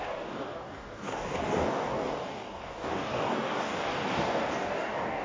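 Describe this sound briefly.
Small waves breaking and washing up a shingle beach.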